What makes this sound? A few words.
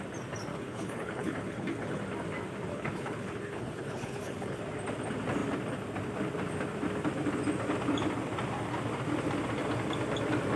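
diesel engine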